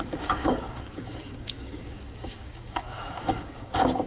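Motorcycle front brake caliper being slid over a new brake disc: faint, scattered metallic clicks and light knocks, the loudest near the end.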